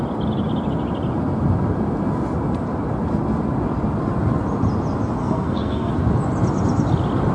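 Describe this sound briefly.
Small battery-electric miniature-railway locomotive (a Planet four-wheeler) with one carriage approaching along the track. The rumble of its wheels on the rails grows steadily louder.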